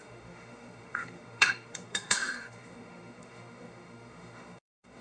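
A spoon clinking and scraping against a plastic food container several times in quick succession as food is scooped up.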